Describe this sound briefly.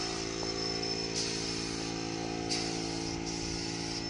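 Gravity-feed spray gun hissing in several bursts as its trigger is pulled and released, spraying thinned wood stain onto a pine frame. Under it an air compressor runs with a steady hum.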